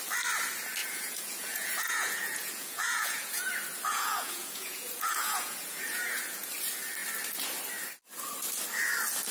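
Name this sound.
crow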